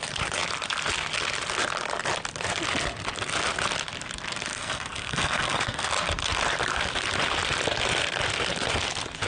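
A thin clear plastic bag crinkling and rustling as it is handled and torn open by hand, along with the paper packet inside, in a dense irregular crackle; one sharp snap comes about eight and a half seconds in.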